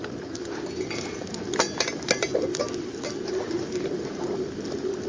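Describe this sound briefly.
Wood campfire burning high in a small fire grill.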